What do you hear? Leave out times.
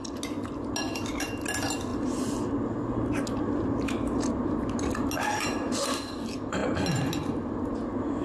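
Metal utensils clinking and scraping against a pot in scattered light knocks during a meal of curry noodles and prawns, over a steady low background noise.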